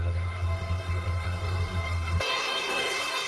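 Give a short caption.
Union Pacific EMD SD70M diesel locomotive passing close, its engine running with a heavy low rumble.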